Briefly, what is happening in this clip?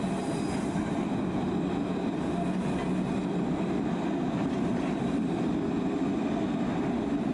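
Alstom Citadis 302 tram running on street track.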